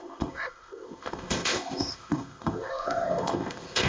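A girl's voice whimpering in wavering, rising-and-falling wails, with a few knocks. A loud sudden noise starts right at the end.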